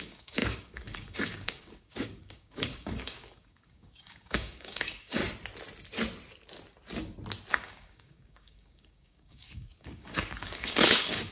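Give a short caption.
Thick slime mixed with clay being kneaded and pressed by hand, making sticky squishing and crackling pops. It comes in spells of handling, with short pauses between.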